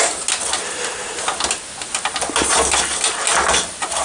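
Rustling and scattered light clicks of heater wires and a rubber grommet being handled and fed through a hole in a tumble dryer's sheet-metal back panel, busier in the second half.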